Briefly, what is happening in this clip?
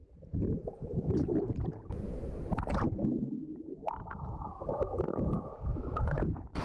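Lake water sloshing and gurgling around a waterproof action camera held at the surface, muffled whenever the camera dips under the water.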